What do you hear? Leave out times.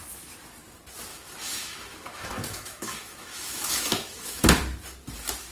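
Cardboard scraping and rustling as a boxed air fryer is worked out of its cardboard shipping carton, with scattered knocks and taps.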